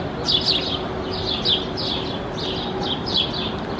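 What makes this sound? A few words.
sparrow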